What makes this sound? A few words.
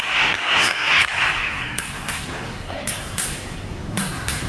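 applause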